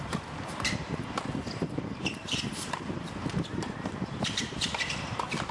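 Tennis ball being struck back and forth with rackets: scattered sharp pops and knocks over a loud, steady low rumble.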